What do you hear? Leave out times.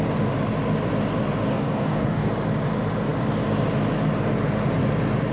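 John Deere 75D hydraulic excavator's diesel engine idling steadily.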